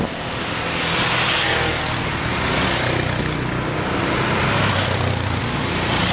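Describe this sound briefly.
A column of sport quad bikes (ATVs) riding past one after another, their engines swelling and fading as each goes by.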